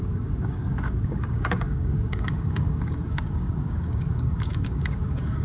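Scattered light clicks and taps from handling small hard objects, with one sharper knock about one and a half seconds in and a few quick clicks near the end, over a steady low hum.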